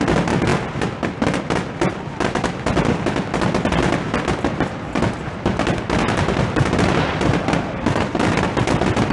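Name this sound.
fireworks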